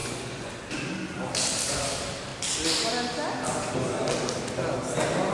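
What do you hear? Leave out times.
Martial-arts partners' hands and bodies colliding in Wing Tsun self-defence drills: a scattered string of sharp slaps and thuds, echoing in a large hall, with talking throughout.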